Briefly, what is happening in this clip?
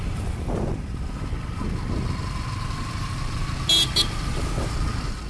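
Riding on a motorcycle through town traffic: a steady low rumble of wind on the microphone with engine and road noise.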